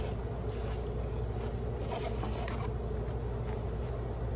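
Steady low background hum of a building's air handling, with a few soft rustles and knocks from the phone and clothing being handled close to the microphone.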